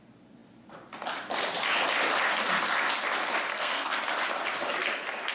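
Audience applause for a finished cello and piano performance, breaking out about a second in, after a quiet moment as the piece ends, and continuing strongly.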